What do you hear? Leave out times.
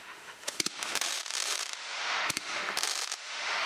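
Aerial fireworks display: shells bursting one after another in quick succession, many sharp bangs over a steady hiss.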